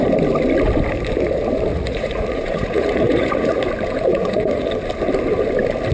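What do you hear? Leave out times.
Muffled underwater noise through a submerged camera's housing.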